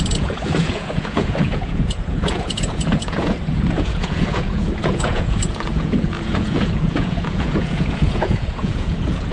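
Outboard motor idling steadily, with wind buffeting the microphone and scattered small clicks and knocks.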